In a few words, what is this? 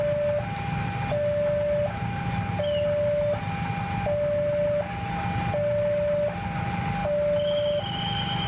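crossing alarm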